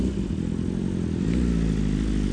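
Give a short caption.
Sport motorcycle engine passing close on the street.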